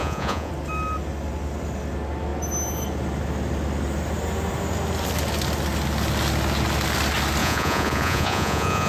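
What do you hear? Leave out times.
New Holland C337 compact track loader running hard with its disc mulcher spinning and chewing through brush.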